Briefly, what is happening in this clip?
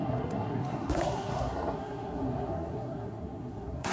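Aerial firework shells bursting overhead.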